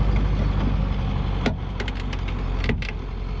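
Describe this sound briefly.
Diesel engine of a heavily loaded Hoa Mai log truck pulling under load as it creeps forward through mud on a chained rear tyre.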